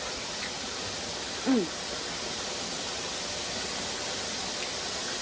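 Steady, even hiss of outdoor background noise, with a short falling vocal sound from one of the boys a little under two seconds in.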